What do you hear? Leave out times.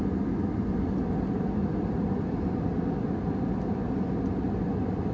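Steady cabin noise of a jet airliner in cruise: the even rumble of engines and airflow heard from inside the cabin, deepest and strongest low down, with a few faint steady hums and no change throughout.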